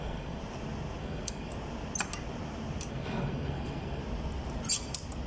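A few light metallic clicks and taps as keys are set into the vise jaws of a key-cutting machine and clamped, two of them close together about four and a half seconds in, over a low steady background noise.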